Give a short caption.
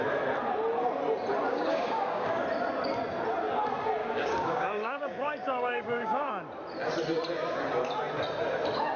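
Indoor basketball game: a ball bouncing on a hardwood court amid the voices of players and spectators, echoing in a large gym.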